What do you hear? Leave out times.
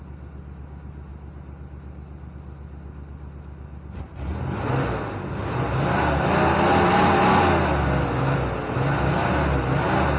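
Chevy S10's 4.3-litre V6 idling steadily.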